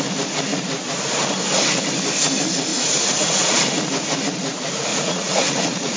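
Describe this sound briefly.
ÖBB Railjet passenger train coming out of a tunnel and passing close by.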